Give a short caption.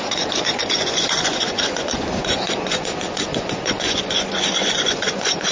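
A homemade hoe, its blade cut from an old frying pan, scraping and chopping through dry, crumbly soil in repeated strokes.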